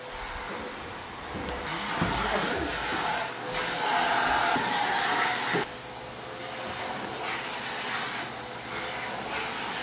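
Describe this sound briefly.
A vacuum cleaner running steadily, its noise swelling and fading as it is moved about, with a few sharp knocks along the way.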